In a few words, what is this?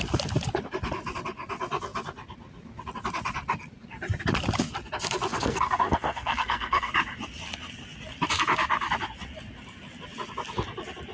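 dog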